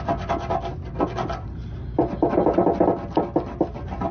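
Plastic scraper scraping loosened, flaking paint off the steel fuel tank of a Honda CB450, the paint blistered by paint stripper. Short repeated strokes, a few at first, then a quick run of louder strokes in the second half.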